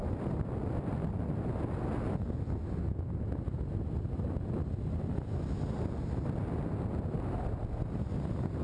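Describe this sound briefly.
Wind buffeting the microphone of a camera riding on a moving bicycle, a steady deep rumble.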